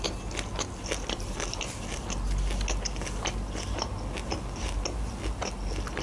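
A person chewing grilled chicken with the mouth closed: soft, irregular mouth clicks and smacks, several a second.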